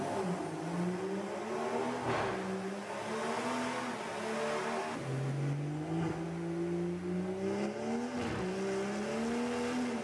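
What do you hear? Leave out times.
BMW M140i's turbocharged 3.0-litre straight-six is run up under load on a chassis dyno. It revs up in pitch through several gears, each shift a short dip before the next climb, with a few sharp cracks.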